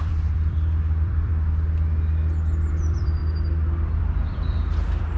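Valtra N91's 4.4-litre four-cylinder diesel engine idling with a steady low hum.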